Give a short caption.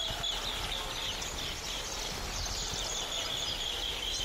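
Wild birds calling in the early morning.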